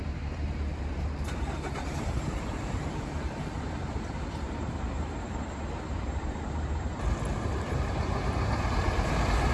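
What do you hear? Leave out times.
Diesel engine of Nishi Tokyo Bus's trailer bus, a locomotive-styled tractor unit pulling a passenger trailer, running as it moves off and drives past.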